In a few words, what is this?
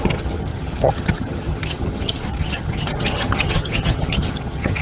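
cat eating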